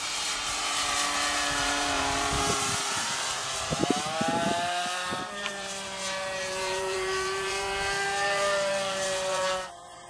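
Model P-51 RC plane's motor and propeller droning in flight, the pitch rising sharply about halfway through and then swelling and falling as the plane passes. The sound drops away suddenly near the end.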